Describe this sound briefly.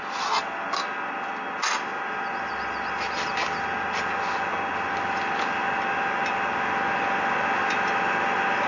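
Sharp metal clicks and knocks as the Cembre Robokatta rail saw is handled and swung round on its rail clamp.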